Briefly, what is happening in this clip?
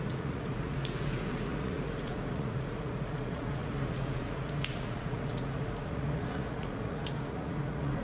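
Water drops falling onto a wet asphalt platform, splashing into puddles as many irregular ticks over a steady hiss, with a low hum underneath.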